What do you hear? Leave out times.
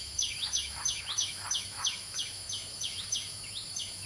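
Forest wildlife chirping.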